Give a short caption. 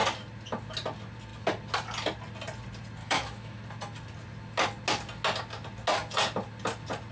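Irregular metallic clanks and clicks, often in quick clusters, of hand tools prying and tapping at a rusted, spot-welded sheet-metal panel in a Porsche 911 SC's front compartment. A low steady hum runs underneath.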